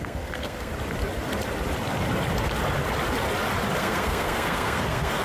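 Fast-flowing mountain stream rushing over rocks, with wind buffeting the microphone. The rush fades in and grows louder over the first two seconds or so, then holds steady.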